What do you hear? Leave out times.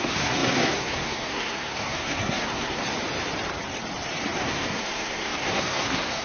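Small sea waves washing and breaking on a sandy beach, a steady hiss that swells and eases.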